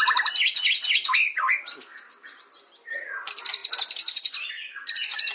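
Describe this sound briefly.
Songbirds singing.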